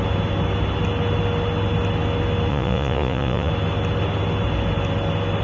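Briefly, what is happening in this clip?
Steady background hum and hiss.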